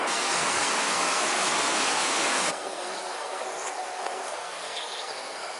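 Outdoor ambience: a steady hiss of wind that drops suddenly to a quieter background about a third of the way in, where a few faint high chirps come through.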